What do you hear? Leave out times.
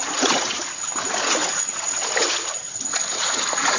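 Feet wading through shallow, flowing creek water, with repeated irregular splashes as each leg moves through the water.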